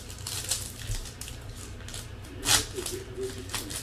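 Soft rustling and crinkling of a trading-card pack wrapper being handled and torn open by hand, with one louder crinkle about two-thirds of the way through.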